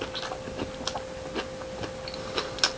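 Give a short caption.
Close-miked chewing and biting of food eaten by hand: irregular wet mouth clicks and crunches.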